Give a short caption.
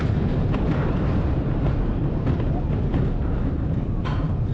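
Steel roller coaster train running along its track, heard from on board: a steady low rumble of the wheels on the rails with wind rushing past, and a few short clatters along the way.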